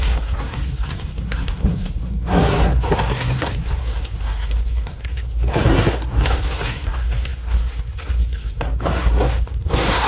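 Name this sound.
gym chalk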